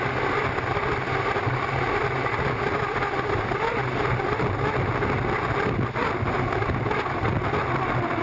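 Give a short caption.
Onboard sound of an unlimited hydroplane at racing speed: its turbine engine running steadily under the rush of wind and spray from the hull.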